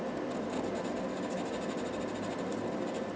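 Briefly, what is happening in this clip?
Pastel pencil scratching across paper in short, repeated hatching strokes, at times in quick runs.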